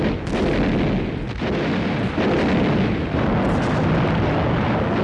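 Heavy shellfire: a continuous barrage of explosions over a steady rumble, with fresh blasts landing about once a second.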